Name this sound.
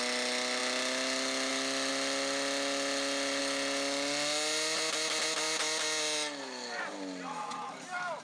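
fire pump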